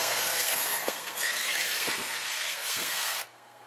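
Oxy-acetylene cutting torch blowing a steady, loud hiss as it cuts through a bolt, with a few faint knocks, then shut off abruptly about three and a half seconds in.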